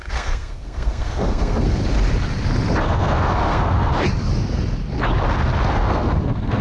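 Wind buffeting the microphone: a loud low rumble with rushing noise that swells about one and a half seconds in and comes in several surges.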